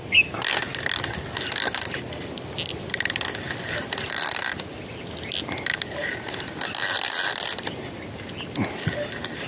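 Spinning reel being cranked in irregular spurts, its rotor and gears whirring and clicking as line is wound back in.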